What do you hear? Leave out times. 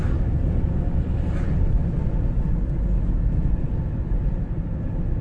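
A car driving, heard from inside the cabin: a steady low rumble of engine and road noise, with a few brief clicks or knocks along the way.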